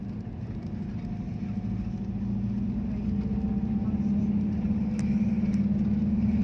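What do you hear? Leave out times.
Motor vehicle engine and road noise heard from on board while driving.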